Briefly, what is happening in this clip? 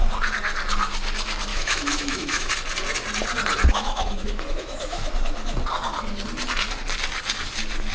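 Manual toothbrush scrubbing teeth close up, a rapid back-and-forth scratching of bristles through a mouthful of toothpaste foam, with a few dull thumps along the way.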